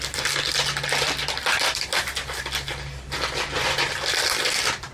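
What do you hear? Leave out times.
Thin clear plastic packaging bag crinkling as it is handled and opened by hand.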